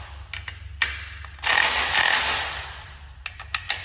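Cordless drill on a low torque setting, run in short bursts to drive the bolts that clamp a lift spacer onto a strut top hat: a brief burst about a second in, then two louder ones close together near the middle, followed by a few light clicks.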